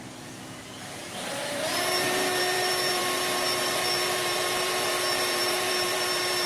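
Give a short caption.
Cordless drill boring crack-stop holes through thin aluminium at the ends of a crack: a short burst.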